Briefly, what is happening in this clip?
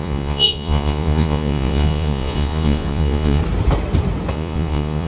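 Express train's passenger coaches running past at speed close by.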